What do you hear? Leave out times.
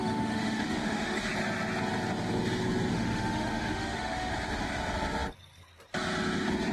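Heavily distorted, effects-processed audio from a kids' TV channel logo.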